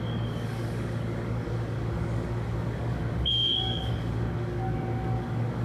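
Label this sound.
elevator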